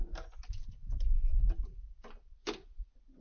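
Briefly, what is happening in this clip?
Dodge Challenger's plastic upper intake manifold, with its throttle body, being worked loose and lifted off the V6: scattered clicks, knocks and plastic rattles at irregular intervals.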